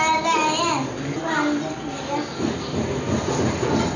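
A young child's voice singing: one held note for about a second that bends at its end, then a few shorter sung phrases.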